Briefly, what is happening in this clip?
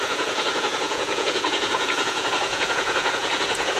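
A small steam locomotive working along the line.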